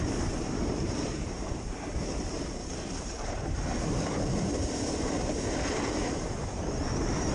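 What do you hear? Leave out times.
Wind buffeting the microphone over the hiss and scrape of skis on packed snow during a downhill run.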